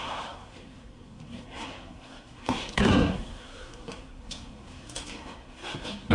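Heavy knocks and thuds as a Humvee radiator assembly is shifted and set down on a concrete floor: one loud knock about two and a half seconds in and two more near the end, with softer scraping between.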